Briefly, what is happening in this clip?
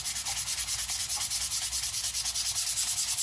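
150-grit sandpaper rubbed by hand over a wooden hatchet handle, a high scratchy hiss in quick, even back-and-forth strokes, smoothing the roughed-in handle.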